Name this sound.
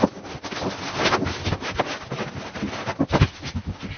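foam mat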